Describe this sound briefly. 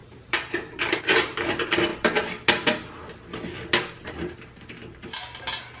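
Metallic clicks, clinks and knocks of a Phillips screwdriver driving screws into the sheet-metal housing of a Dyna-Glo kerosene heater as the housing is handled.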